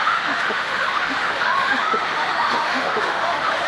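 A large audience laughing together, many voices overlapping in a steady wash of laughter.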